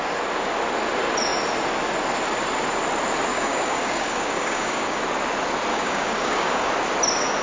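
Steady outdoor ambience: an even rushing noise with a thin, steady high insect buzz over it. Two very short high chirps come through, about a second in and again near the end.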